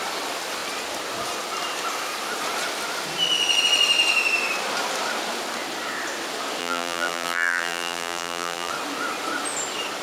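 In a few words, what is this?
woodpecker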